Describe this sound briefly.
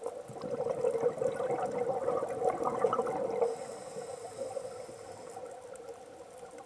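Scuba diver breathing through a regulator underwater: four long bubbling rushes of exhaled air, with a faint high hiss of inhaling in the quieter gaps between them.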